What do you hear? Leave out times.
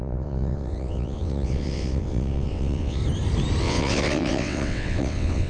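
Redcat Kaiju RC truck's brushless electric motor whining as it is driven hard.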